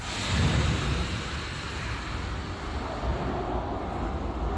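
81-717/714-type metro train pulling out of an underground station: a sudden rush of hissing noise just after the start, then steady running noise with a low whine rising in pitch as it gathers speed.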